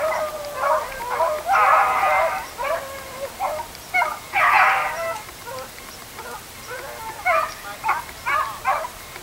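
A pack of beagles baying faintly, in repeated clusters of calls, as they run a rabbit on its scent.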